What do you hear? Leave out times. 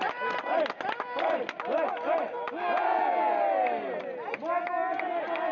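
Many voices shouting and cheering at once, overlapping, from the crowd of teammates and spectators courtside at a soft tennis match.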